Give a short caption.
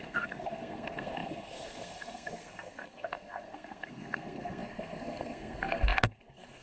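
Scuba diver breathing through a regulator underwater.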